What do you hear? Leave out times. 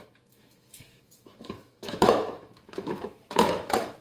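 Nested plastic mixing bowls and stainless steel bowls knocking and clattering together as they are lifted and handled in a kitchen drawer. It is a handful of separate knocks.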